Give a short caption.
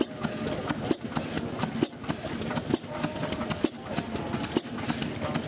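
Fairbanks-Morse Model Z stationary gas engine running.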